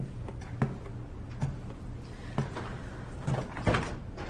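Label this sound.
refrigerator door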